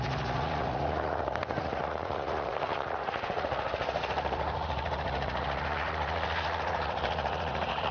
Sound effects > Vehicles
Robinson R44 helicopter take off
Robinson R44 ( I think ) take off at Bonamazi wildlife reserve in KZN South Africa, a rhino de-horning mission.